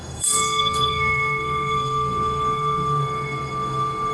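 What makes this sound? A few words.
bell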